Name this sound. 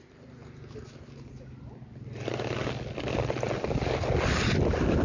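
wind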